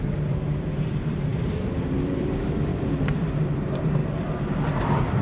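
Car engine and tyre noise heard from inside the cabin while driving: a steady low drone under a constant rush of road noise.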